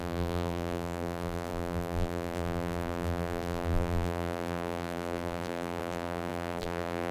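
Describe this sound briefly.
Steady rain falling, an even hiss with scattered faint drop ticks.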